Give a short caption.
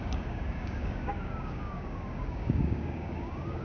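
Emergency vehicle sirens approaching.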